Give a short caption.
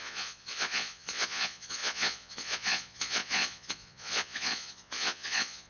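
A hand tool scraping and digging through coarse crushed-stone gravel.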